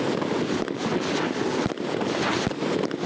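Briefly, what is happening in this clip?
A 1.2-inch Blazing Diamonds 100-shot fireworks cake firing in a continuous rapid volley.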